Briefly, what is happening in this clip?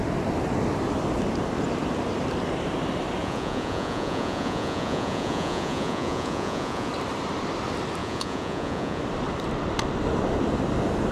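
Ocean surf breaking and washing up the beach in slow swells, with wind buffeting the microphone.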